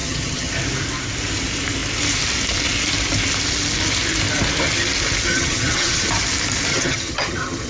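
Diced potatoes, onion and tomato sizzling in a frying pan while a black plastic slotted spatula stirs and scrapes them; the sizzle picks up about one and a half seconds in. Near the end, a single sharp tap stands out above the frying.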